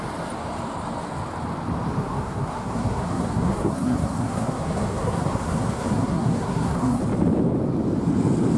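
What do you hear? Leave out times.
Road traffic on a wet road.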